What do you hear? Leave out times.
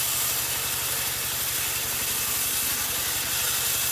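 Large sawmill band saw running with a steady mechanical drone and hiss while a plank is fed along its blade.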